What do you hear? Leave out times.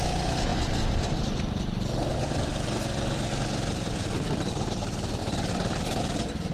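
Go-kart engine running under load, heard from on board the kart.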